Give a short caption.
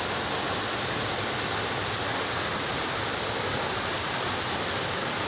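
Steady rushing roar of a 70-metre waterfall, an even wash of falling water.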